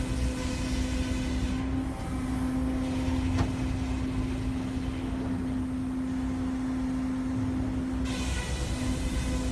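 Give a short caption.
Hurdle sawmill's circular head saw running with a steady hum and cutting through a beech log.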